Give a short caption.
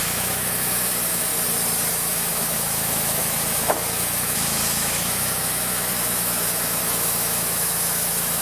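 Small farm tractor's engine running steadily while it works a front loader, its speed shifting a few times.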